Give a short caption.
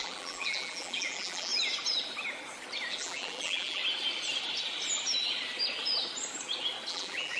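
Dense chorus of many tropical rainforest birds chirping and singing, their short calls overlapping continuously, over a steady hiss of running water from a small waterfall.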